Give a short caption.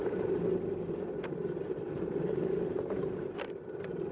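Vehicle engine running steadily at low speed over a rough gravel road.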